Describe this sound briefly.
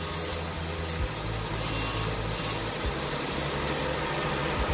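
Table saw running with a steady whine as long wooden strips are ripped along the fence.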